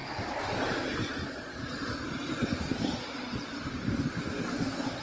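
A small hatchback car drives past and on up the sloping street, its engine and tyres on asphalt swelling from about half a second in and staying loud through the middle.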